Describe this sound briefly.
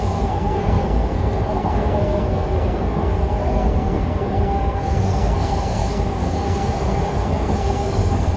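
Bombardier T1 subway car running between stations, heard from inside the car: a steady rumble with a held whine.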